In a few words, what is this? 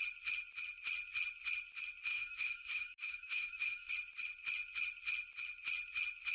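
sleigh bells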